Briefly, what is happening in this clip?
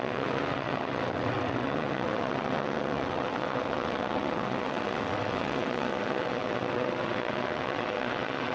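Air-ambulance helicopter with a ducted fenestron tail rotor lifting off from a rooftop helipad and climbing overhead: a loud, steady turbine whine over the beating of the main rotor.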